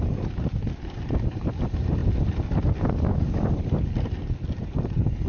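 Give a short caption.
Wind rushing over the microphone of a mountain bike riding fast down a dirt trail, with tyre noise and the bike rattling and knocking over bumps.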